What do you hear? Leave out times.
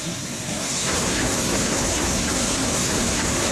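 TRUMPF TruMatic 7000 punch-laser machine working 8 mm sheet metal.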